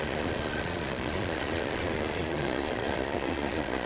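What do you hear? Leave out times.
CSX mixed freight train passing close by: the steady, loud noise of freight cars rolling along the rails.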